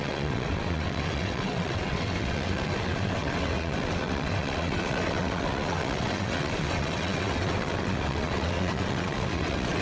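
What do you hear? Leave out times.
Freight cars of a long, fast freight train (covered hoppers and tank cars) rolling past: a steady rumble of steel wheels on rail, with wheels clicking over the rail joints now and then.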